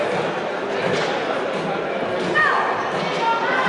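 Crowd chatter and shouting in a large hall around an armwrestling table. One voice gives a falling shout about two and a half seconds in, and further shouts come near the end.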